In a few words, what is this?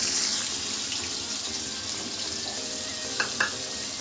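frying onion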